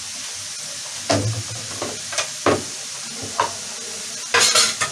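Potato fries deep-frying in hot oil in a pan: a steady sizzle, with a handful of sharp clicks and knocks between about one and five seconds in, the last ones a quick cluster.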